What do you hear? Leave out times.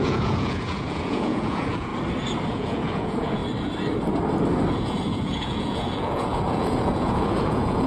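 Jet noise from a KAI T-50 trainer's single turbofan as it flies a display.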